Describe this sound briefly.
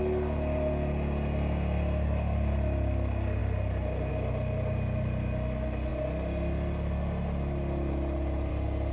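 Excavator engine running.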